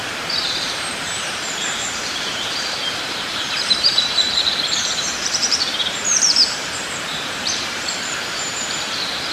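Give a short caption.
Small birds chirping and twittering in many short, quick calls, some sliding up or down in pitch, over a steady background hiss.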